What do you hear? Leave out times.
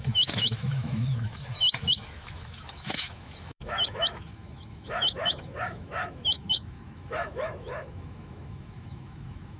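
Rain quail calling.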